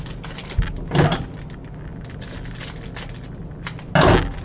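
2021 Panini Mosaic football trading cards being handled and flipped through one by one: a run of light rustles and small clicks, with a louder rustle about four seconds in.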